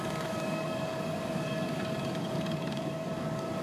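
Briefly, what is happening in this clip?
Helicopter turbine engine and rotor running, heard from inside the cabin.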